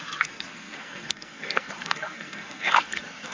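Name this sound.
water splashing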